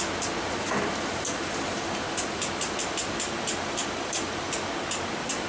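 A run of light, sharp clicks, a few a second and unevenly spaced, from hands working on the rear of a mountain bike, with a single knock about half a second in.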